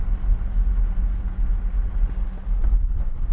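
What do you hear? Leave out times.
4x4 camper truck driving along a dirt track.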